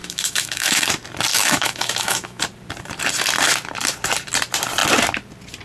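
A hockey card pack's wrapper being torn open and crinkled by hand as the cards are pulled out. It comes in irregular rustles and stops about a second before the end.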